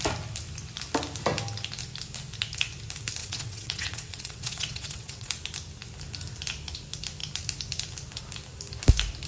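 Cumin seeds and a bay leaf sizzling in hot oil in a pan, with dense irregular crackling and popping and some stirring: the tempering stage of a curry. A single sharp knock about nine seconds in.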